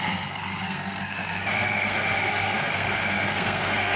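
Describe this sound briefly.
Swaraj 843 XM tractor's three-cylinder diesel engine running steadily under load as it pulls a rotavator tilling the soil.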